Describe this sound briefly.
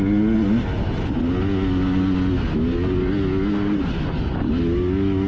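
Two-stroke dirt bike engine under race throttle, its pitch climbing hard and dropping again and again as the rider accelerates, shifts and backs off for the turns. Heard close up from on the bike.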